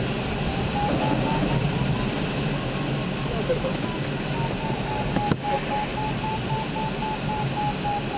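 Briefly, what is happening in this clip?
Audio variometer in an ASH 25 glider cockpit beeping in quick succession, its pitch slowly rising and falling as the glider circles in a thermal, over a steady rush of airflow around the canopy.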